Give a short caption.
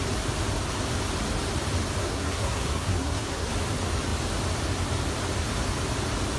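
Steady, loud roar of a jet aircraft in flight, heard from inside the cabin: engine drone and rushing airflow, heaviest at the low end, unchanging throughout.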